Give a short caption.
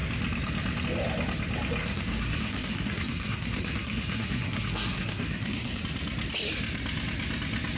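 Vintage John Deere tractor's engine running hard under load as it drags a weight-transfer sled down a pulling track, a steady low pulsing beat that grows slightly fainter as the tractor moves away.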